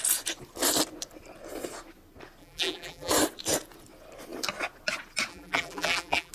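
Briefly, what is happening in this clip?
Noodles being slurped and chewed, with a handful of loud, short slurps spread through and small wet chewing clicks between them.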